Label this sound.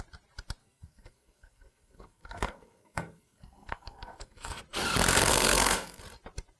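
power driver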